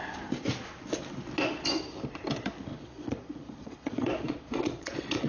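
Steel tire levers clicking, knocking and scraping against a spoked motorcycle wheel rim as a stiff tire bead is worked over the rim in small bites. The knocks are irregular, with a couple of short metallic clinks that ring briefly about two seconds in.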